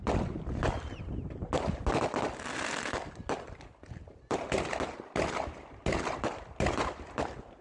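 Aerial fireworks going off: a rapid, irregular series of sharp bangs from bursting shells. About two seconds in there is a stretch of hissing.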